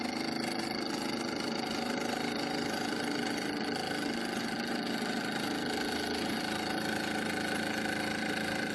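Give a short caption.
Polly model vertical-boiler steam engine, built to Tubal Cain's design, running steadily under steam.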